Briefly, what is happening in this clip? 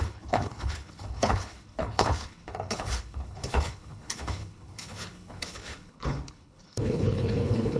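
A spatula scraping a steel mixing bowl and knocking against it as biscuit crumbs are tipped into a metal cake tin, with many short scrapes.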